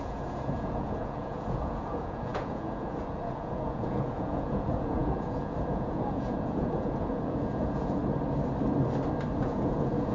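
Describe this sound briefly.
Tram running on its rails, heard from inside the car: a steady rumble of wheels on track.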